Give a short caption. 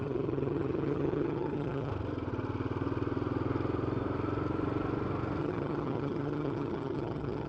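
Motorcycle engine idling steadily with the bike stopped.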